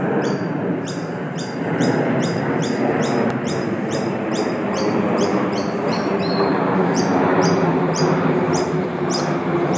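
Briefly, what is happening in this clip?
Outdoor ambience.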